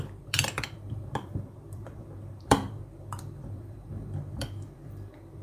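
A metal spoon stirring a thick milk, yogurt and seed mixture in a glass mug, clinking against the glass now and then, with the sharpest clink about two and a half seconds in. A low steady hum runs underneath.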